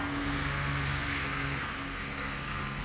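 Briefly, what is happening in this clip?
A motor vehicle's engine running over steady background noise.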